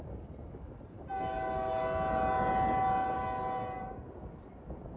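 Union Pacific freight locomotive's air horn sounding one steady blast of about three seconds, starting a little over a second in, for the street crossing ahead of it. Wind buffets the microphone throughout.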